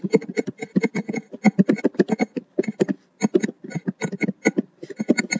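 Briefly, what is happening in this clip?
Typing on a computer keyboard: a few single keystrokes.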